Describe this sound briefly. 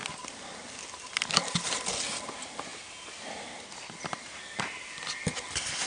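European badgers foraging through dry leaf litter.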